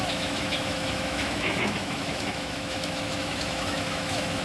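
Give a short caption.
Concrete mixer truck's diesel engine running steadily as it drives the turning drum to discharge concrete down the chute.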